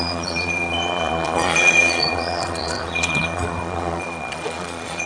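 Wind chimes ringing with several clear metallic tones, one high note sounding again and again and lingering. A few faint clicks come from a hand tap being turned into steel.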